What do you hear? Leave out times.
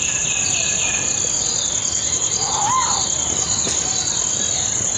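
Steady high-pitched drone of crickets and other insects.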